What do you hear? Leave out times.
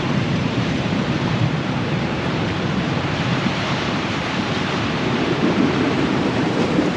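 Sea swell breaking and washing over rocks.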